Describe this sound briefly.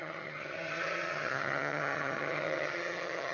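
A flock of ewes and lambs bleating, many calls overlapping one after another with hardly a pause.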